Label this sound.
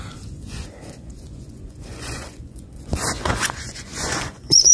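whistle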